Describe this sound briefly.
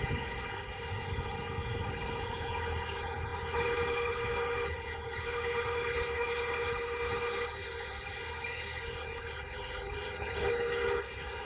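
Many car and truck horns honking at once in a show of support: long held blasts overlapping one another, with runs of short repeated toots, over a low rumble of vehicles.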